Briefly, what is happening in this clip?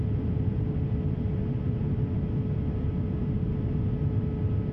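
Boeing 787-8 cabin noise in descent.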